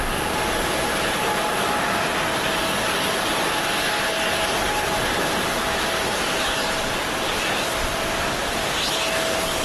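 Boeing 777-300ER's two GE90-115B turbofan engines at takeoff thrust during the takeoff roll: a steady jet noise with a thin held tone running through it.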